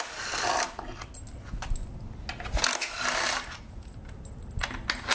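Cordless impact driver running in three short bursts, about a second each, unscrewing timing-cover bolts from an engine block.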